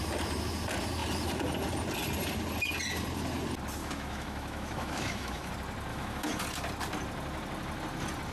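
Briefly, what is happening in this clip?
Natural-gas automated side-loader garbage trucks running at the curb as their hydraulic arms lift and dump wheeled trash carts. The hydraulic pump hums while a cart is raised, and there are sharp knocks and bangs as the carts are shaken out into the hopper and set back down.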